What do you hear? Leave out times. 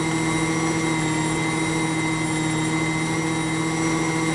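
A few clicks.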